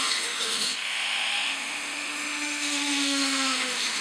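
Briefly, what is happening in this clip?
Dremel rotary tool with a small cut-off disc cutting through the plastic of a model wagon's bolster. The motor whine sags in pitch several times as the disc bites into the plastic and picks up again as it eases off, with a gritty cutting hiss over it. The disc partly melts the plastic as it cuts.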